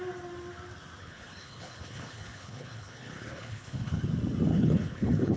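A horn sounds one steady note for about a second at the start. From about three and a half seconds in, a low, uneven vehicle rumble grows much louder and becomes the loudest sound.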